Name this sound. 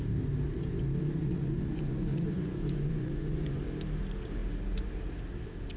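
traffic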